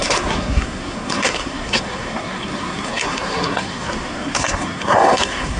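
Gumboot footsteps squelching through soft, wet tidal mud, with scattered sharp clicks and pops.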